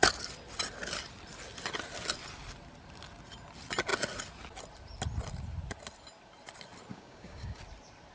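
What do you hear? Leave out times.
Digging into dry, stony soil with a metal knife blade and bare hands.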